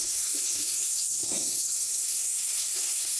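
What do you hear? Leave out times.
A tomato frying in a little hot oil in an aluminium pan: a steady sizzling hiss.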